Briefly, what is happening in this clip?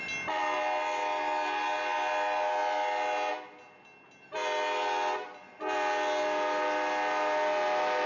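Grade-crossing warning bells ringing rapidly.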